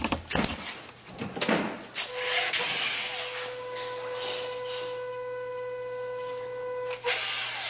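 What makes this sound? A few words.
caulking gun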